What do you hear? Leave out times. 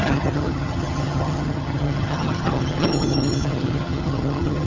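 Wind buffeting the microphone of a camera carried on a moving mountain bike: a steady, loud rumble.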